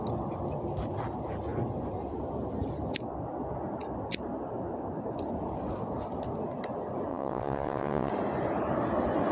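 Steady low rumbling noise of a roadside outdoors, traffic and wind on the body-worn microphone, with a few faint clicks; it grows louder near the end.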